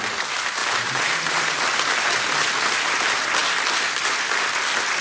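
Large audience applauding, a dense, steady clapping that ends suddenly about five seconds in.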